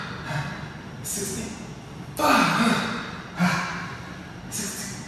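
A man breathing hard under exertion while doing fast dumbbell bicep curls, with a sharp, forceful exhale about once a second, roughly in time with each rep; the loudest comes about halfway through.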